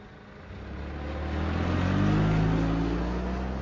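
A car's engine running as the car moves close by. It grows steadily louder to a peak a little past halfway, then eases off.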